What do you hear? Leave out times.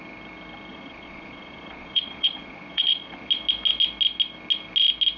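Radiation Alert Monitor 4 Geiger counter chirping in audio mode, one chirp per detected decay.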